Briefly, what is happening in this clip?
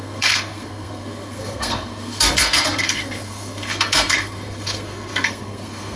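Metal gas-stove grates clinking and knocking against the sink while they are scrubbed with a soapy sponge.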